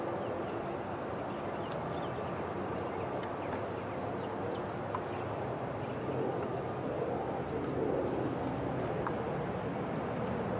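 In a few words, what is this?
honeybees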